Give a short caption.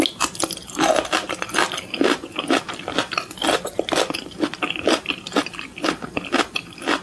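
Close-miked chewing of raw shrimp.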